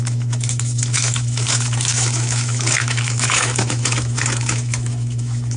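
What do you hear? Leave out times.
Foil wrapper of a 2022 Donruss Clearly football card pack being torn open and crinkled by hand.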